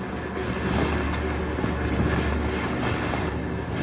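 Soft blankets and clothes rustling as they are handled and pulled about, with a low rumble of movement close to the microphone.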